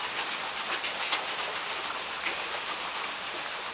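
Airport moving walkway running, a steady rattling hum with a couple of light clicks.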